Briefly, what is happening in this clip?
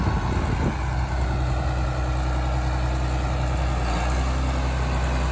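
John Deere 8200 MFWD tractor's six-cylinder diesel engine running at a steady idle: a deep, even drone.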